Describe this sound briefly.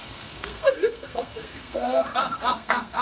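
A man laughing hard.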